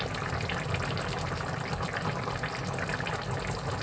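Potato and green pea curry simmering in a frying pan: faint, steady bubbling with many small pops.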